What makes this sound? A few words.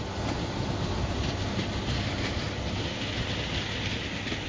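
train wheels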